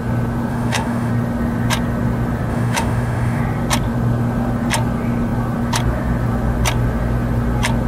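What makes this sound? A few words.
clock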